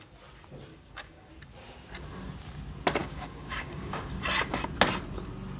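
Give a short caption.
Plastic-framed wall clock being handled and hung on a wall: scattered light clicks and knocks.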